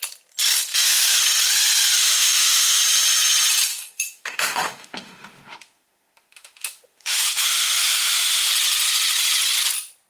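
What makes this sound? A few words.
impact driver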